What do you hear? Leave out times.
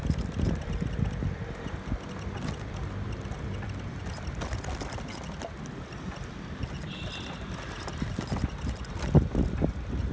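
Wind buffeting the microphone of a moving bicycle over city street traffic, with motor scooters and cars passing.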